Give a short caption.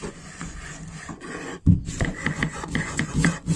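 Knife cutting vegetables on a bamboo cutting board.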